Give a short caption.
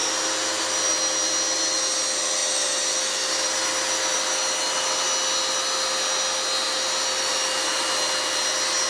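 A wide steel broad knife scraping ready-mixed filler across a wall in a run of short strokes.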